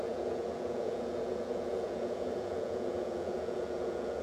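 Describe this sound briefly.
Steady mechanical roar of a bakery's bread oven and machinery running, with a faint thin whine.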